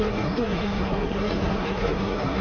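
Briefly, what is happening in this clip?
Eating by hand: faint chewing and squishing of chicken curry pulled from the bone, with scattered small clicks, over a steady background hum.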